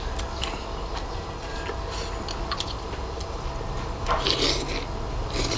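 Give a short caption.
A person eating noodle soup: chewing and slurping noodles, with scattered light clicks of chopsticks and a spoon against the bowl.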